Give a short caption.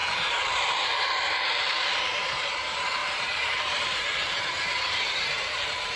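HO-scale ACME ETR 300 Settebello model's ESU LokSound V4.0 sound decoder playing its motor sound as it runs.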